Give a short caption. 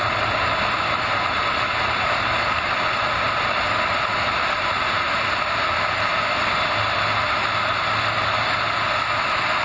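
2013 Subaru BRZ at speed on a track, heard from the car: its flat-four engine under wind and road noise, a steady din with no clear rise or fall in pitch.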